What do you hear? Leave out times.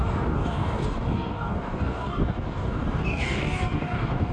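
Electric go-kart motors whining, several pitches overlapping and gliding up and down with speed through the corners.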